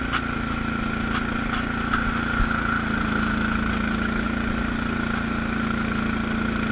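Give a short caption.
Allis-Chalmers HB-112 garden tractor's engine running steadily while powering a 48-inch Sweepster rotary broom that sweeps snow.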